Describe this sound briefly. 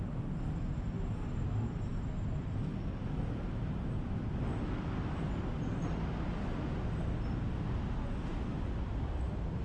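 Busy city road traffic heard from a walkway above the street: a steady low rumble of cars and motorbikes, with indistinct voices of passers-by.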